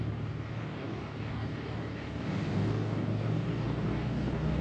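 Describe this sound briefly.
Car driving slowly, heard from a camera held outside its window: steady road and wind noise over a low engine hum.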